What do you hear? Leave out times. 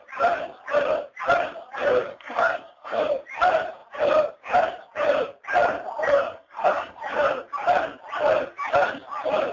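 A crowd of men chanting in unison, one short repeated devotional phrase after another in a fast, steady rhythm with a brief break between each chant.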